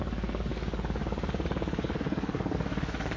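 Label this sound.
helicopter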